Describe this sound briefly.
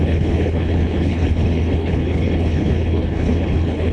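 Cessna light plane's piston engine and propeller running steadily in flight, a constant low drone heard from on board.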